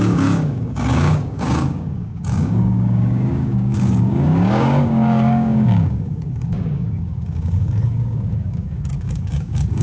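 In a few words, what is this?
engine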